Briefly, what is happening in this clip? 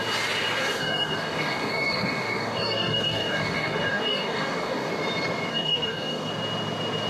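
Train wheels squealing on the rails.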